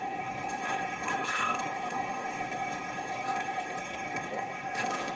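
Steel tubing and propane-tank parts being handled on concrete: light metallic clinks and a sharper clank about one and a half seconds in, over a steady high ringing tone.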